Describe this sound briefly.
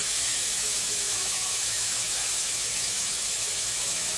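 Minced garlic sizzling in hot fat in a cast-iron skillet, a steady frying hiss. A few sharp knocks stand out.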